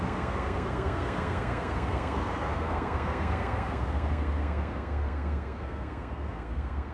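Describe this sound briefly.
Steady road traffic on a wide city avenue.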